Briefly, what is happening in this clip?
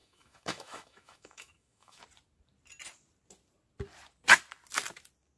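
A string of sharp cracks at uneven spacing.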